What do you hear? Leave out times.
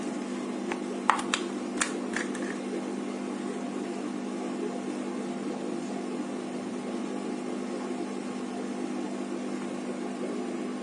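A steady low electrical hum fills the room.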